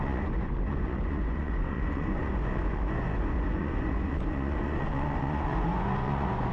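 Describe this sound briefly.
Open-wheel dirt-track race car's engine running, heard from on board the car.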